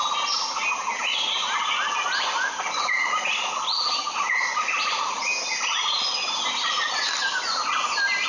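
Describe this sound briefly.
Many small birds chirping and trilling in a forest chorus over a steady background drone.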